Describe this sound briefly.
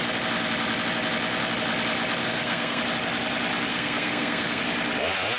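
Sachs-Dolmar 166 chainsaw's 118 cc two-stroke engine running steadily.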